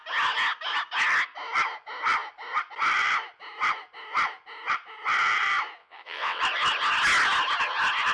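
A pig call blown into cupped hands, imitating pig squeals. It gives short squealing cries several times a second, then a longer, nearly unbroken run of squealing from about six seconds in.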